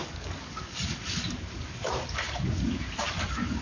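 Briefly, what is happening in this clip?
Hands working conditioner through a horse's long, wet tail hair: soft, irregular wet rubbing and squishing strokes.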